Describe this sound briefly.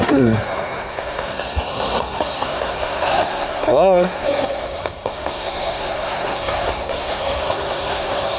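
ITC spirit-box device (IDC Direct Linc FX) sweeping radio stations through its small speaker: a steady hiss of static broken by brief voice-like snatches.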